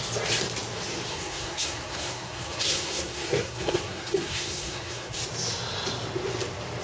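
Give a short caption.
Aikido training on mats: a string of short thuds, slaps and rustles from falls, footwork and heavy cotton uniforms, with some voices in between.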